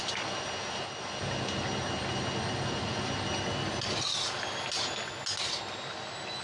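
Spatula scraping and knocking against a steel wok as chicken curry is stirred, with several sharp clicks scattered through, over a steady rushing noise of the stove.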